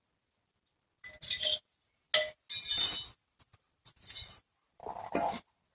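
Loose steel strut parts clinking against each other and the concrete floor as they are handled: several short clinks spread over a few seconds, the loudest a ringing metallic clink about three seconds in.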